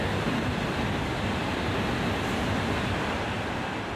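Tohoku Shinkansen Hayate train passing through the station at speed without stopping: a loud, steady rush of air and wheel noise that begins to fade near the end.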